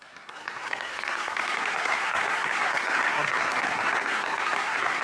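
Audience applause: a few scattered claps that swell within about a second and a half into dense, steady clapping from a large crowd.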